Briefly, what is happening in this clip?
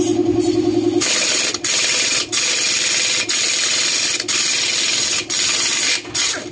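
Pneumatic impact wrench running in repeated bursts on a bolt of a scooter's engine case, with loud air hiss and many brief stops as the trigger is let off.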